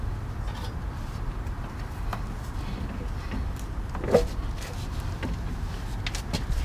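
Clunks and knocks of a replacement front control arm being wrestled into its mounting points, with one louder knock a little past halfway and several more near the end, over a steady low hum.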